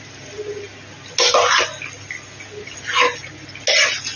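Steel spatula clanking and scraping in a pan of wet, saucy macaroni as pasta cooking water is stirred into the white sauce: three sharp strokes, starting about one and a half seconds in.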